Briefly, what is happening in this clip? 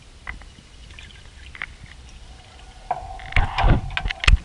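Sounds heard underwater through a submerged camera: scattered light clicks.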